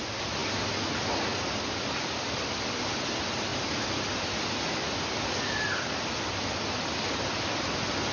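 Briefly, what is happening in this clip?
Heavy rain falling steadily on foliage and roofs, with rainwater pouring off a roof edge.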